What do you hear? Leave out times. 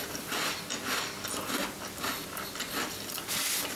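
Close-miked wet chewing and lip smacks of a person eating a custard-dipped Tim Tam biscuit: a run of small irregular clicks.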